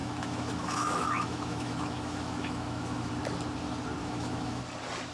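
A steady low hum runs throughout, with faint small clicks and light water sounds. About half a second in comes a brief slurp, as of a drink being sucked through the straw of a juice pouch.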